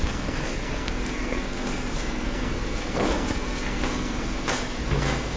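Cartons of motor oil being unloaded and stacked: a few separate dull thumps and scrapes over a steady mechanical hum.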